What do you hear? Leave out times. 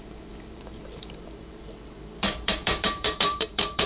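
Metal can of Bush's baked beans being knocked rapidly against the pot to shake out the last beans.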